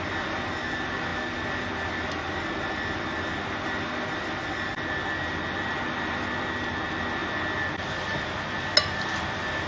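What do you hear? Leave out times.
A steady machine drone with a thin high whine, over which a few sharp clinks of a hand and salad against a glass bowl sound as the salad is tossed.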